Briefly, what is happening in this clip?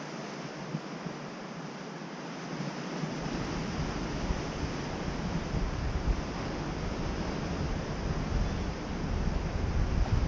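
Ocean surf breaking and washing over a sandy, rocky beach in a steady hiss, with wind buffeting the microphone.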